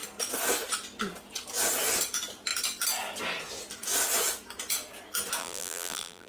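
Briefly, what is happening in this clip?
Spoons clinking against small glass cups of corn soup and plates, many quick irregular clinks, with slurping of noodles and soup.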